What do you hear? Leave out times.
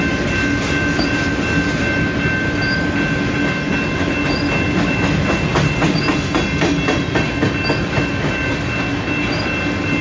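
Freight train of covered hopper cars rolling past: a steady rumble of steel wheels on rail.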